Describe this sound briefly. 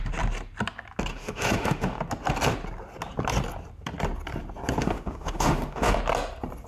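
Cardboard box and a clear plastic packaging tray being handled: a run of irregular rustles, scrapes and clicks as the tray is moved in the box and the cardboard flaps are folded shut.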